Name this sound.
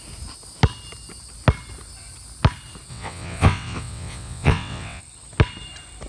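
footsteps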